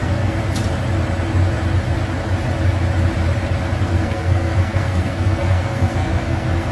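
Steady low mechanical hum with a faint rush of noise over it.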